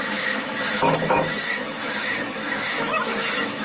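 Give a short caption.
Metal handling sounds as a heavy cast-iron truck brake drum is lifted and fitted into a lathe chuck: scraping and clattering of metal on metal.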